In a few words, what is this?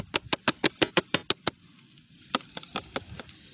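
plastic bottle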